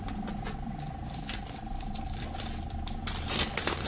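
Clear plastic shrink-wrap film being cut and peeled off a CD case: light scratching and ticking at first, then loud crinkling and crackling of the thin film near the end as it is pulled away.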